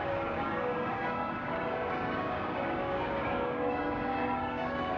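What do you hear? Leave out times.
Church bells rung in changes: a peal of many bells sounding continuously, one after another in shifting order.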